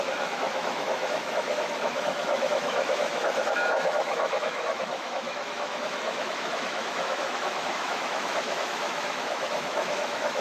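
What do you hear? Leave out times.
O-gauge model trains rolling steadily around three-rail track.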